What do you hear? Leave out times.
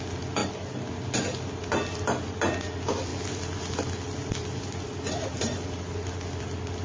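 Chopped bottle gourd peel stir-frying in a kadai: a steady sizzle, with a metal spatula scraping and clicking irregularly against the pan. The sound starts abruptly a moment in.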